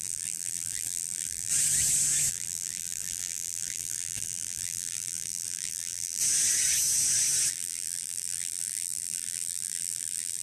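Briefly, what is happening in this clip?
Cicadas buzzing in a steady, high-pitched summer chorus.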